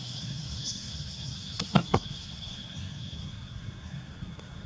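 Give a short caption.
Outdoor ambience: a steady low rumble and a high, steady insect drone, broken by scattered sharp clicks and crackles.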